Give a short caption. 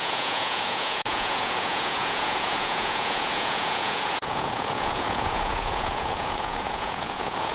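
Heavy rain pouring steadily, its tone changing abruptly several times.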